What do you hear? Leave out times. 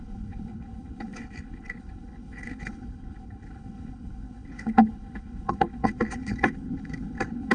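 Blue tit moving about inside a wooden nest box, working the moss and grass of its nest: bursts of sharp clicks and scratches.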